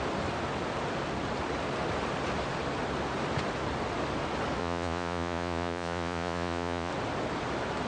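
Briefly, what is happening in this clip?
Rushing river current running fast over rocks, a steady, unbroken rush of water.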